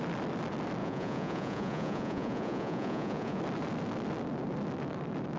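Loud, steady wind rushing over the microphone of a camera carried through the air on a tandem paraglider in flight.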